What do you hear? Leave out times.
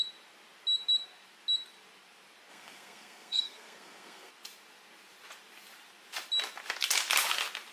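Espresso tools being handled at the counter.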